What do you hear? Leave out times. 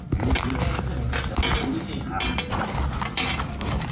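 Rustling and light clicks of a zippered fabric makeup brush case being handled by hand as its flaps and mesh pouch are moved, in short irregular bursts.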